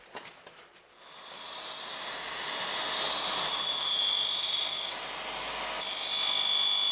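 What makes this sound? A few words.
grinding wheel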